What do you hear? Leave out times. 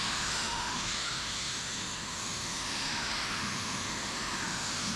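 Aerosol spray paint can hissing almost continuously while paint is sprayed onto a wall. The hiss rises and falls in tone as the can sweeps back and forth, with a couple of brief breaks where the nozzle is let go.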